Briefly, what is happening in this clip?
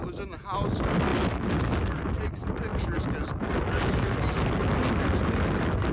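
Strong wind buffeting the phone's microphone: a loud, constant rumble that largely drowns out a man's talking.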